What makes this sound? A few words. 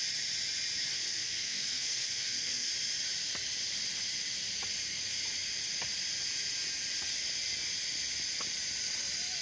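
insects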